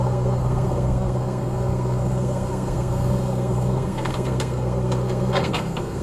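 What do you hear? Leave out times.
JCB 3DX backhoe loader's diesel engine running steadily while the backhoe digs and swings, its note shifting briefly a couple of times, with a few short knocks scattered through.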